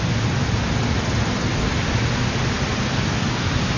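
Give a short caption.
Steady rushing outdoor background noise with a low hum underneath, such as wind and distant traffic; no siren is sounding.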